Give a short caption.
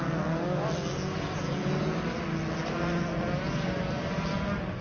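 Autocross car engines revving hard on a dirt track, the pitch rising and falling with throttle and gear changes.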